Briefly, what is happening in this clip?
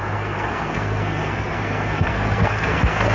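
A four-wheel-drive SUV driving slowly through a flooded river ford.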